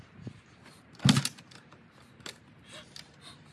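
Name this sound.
dirt bike engine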